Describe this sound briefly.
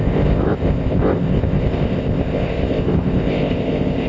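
Wind noise rumbling over the microphone of a camera on a moving bicycle, with street traffic mixed in and a few light knocks.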